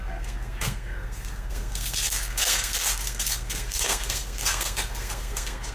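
Foil trading-card pack torn open and crinkled by hand, with the loudest rip about two and a half seconds in and another crinkle a little later, then light rustling of cards. A faint steady low hum runs underneath.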